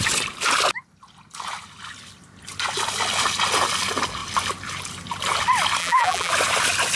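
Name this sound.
water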